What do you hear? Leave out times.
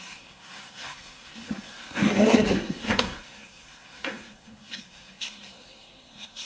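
Hands handling wires and small tools on a workbench: scattered rubbing and light clicks.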